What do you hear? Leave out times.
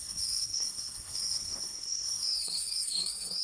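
Compact trim router running at high speed with a steady high whine that wavers slightly under load as its bit recesses the MDF speaker baffle.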